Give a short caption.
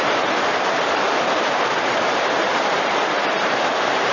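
Shallow, clear mountain stream rushing over stones and riffles: a steady, even rush of water.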